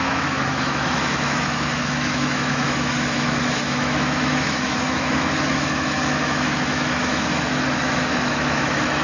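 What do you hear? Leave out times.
New Holland TM140 tractor's diesel engine running steadily, with small shifts in its note.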